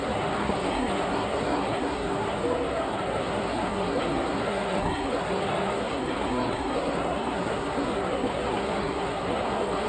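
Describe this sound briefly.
Steady rushing noise of a model paraglider in flight, picked up by a camera carried on board.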